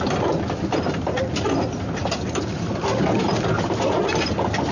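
A 4x4 van's body and suspension creaking, squeaking and knocking as it crawls over a rough, rutted dirt trail, with a run of louder creaks two and a half to three and a half seconds in. The squeaks come from dry, unlubricated joints that have never seen WD-40.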